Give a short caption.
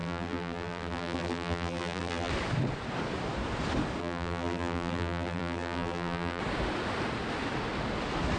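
Fast-flowing river water rushing and churning around an inflatable raft, with wind buffeting the microphone and a few light knocks.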